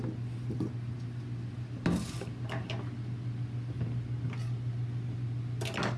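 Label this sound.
food preparation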